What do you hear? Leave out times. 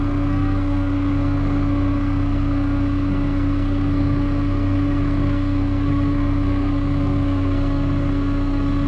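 A Cat 305.5E2 mini excavator's diesel engine and hydraulics running steadily while the upper structure swings on its swing gear, with a steady hum over the engine.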